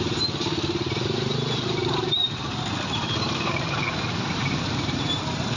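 A motorcycle engine running close by, its steady note dropping away with a click about two and a half seconds in, leaving a dense background din.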